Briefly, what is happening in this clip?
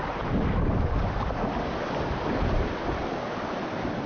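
Fast river current rushing and splashing against a plastic kayak's hull as it runs through a riffle.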